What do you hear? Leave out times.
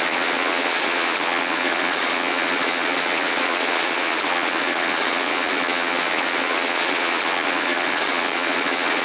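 Steady rushing of wind and water aboard a motorboat under way, with a low engine hum beneath.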